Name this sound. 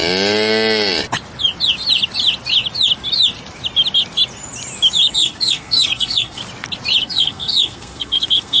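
farm animals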